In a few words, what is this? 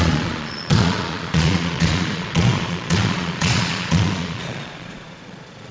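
basketball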